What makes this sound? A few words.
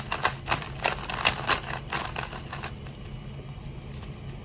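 Rubik's cube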